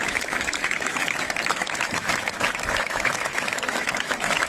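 A large crowd of schoolchildren applauding, many hands clapping in a dense, steady patter that eases off near the end.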